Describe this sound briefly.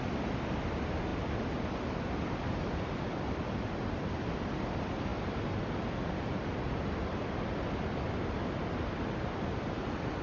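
Whitewater of the Spokane River pouring over a dam spillway and churning through rapids: a loud, steady rush of water that does not let up.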